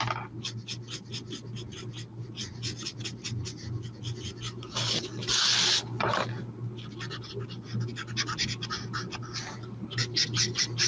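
Felt tip of a Stampin' Blends alcohol marker scratching across cardstock in quick short strokes, several a second, as the sky around a stamped image is coloured. About halfway through, a louder rasp as the card is slid and turned on the mat, then the quick strokes start again.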